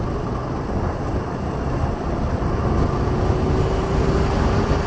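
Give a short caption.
Sodi rental go-kart engine heard from an onboard camera at racing speed, mixed with wind rushing over the microphone.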